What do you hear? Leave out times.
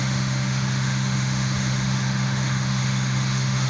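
New Holland combine harvester's diesel engine and threshing machinery running steadily at a constant pitch as it works the rice paddy, growing slightly louder as it comes nearer.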